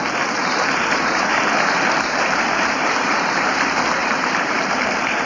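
Audience applauding steadily, easing slightly near the end.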